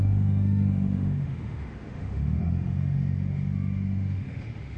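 A motor vehicle's engine running close by, easing off about two seconds in and picking up again.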